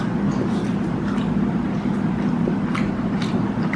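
Someone chewing a piece of dried, sugar-preserved fruit, with a few faint wet mouth clicks, over a steady low background hum.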